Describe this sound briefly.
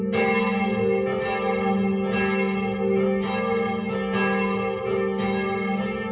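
Church bells pealing.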